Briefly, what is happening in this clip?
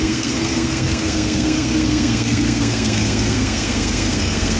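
Heavy rain falling on a wet asphalt road, a steady hiss, with the hum of passing traffic at times.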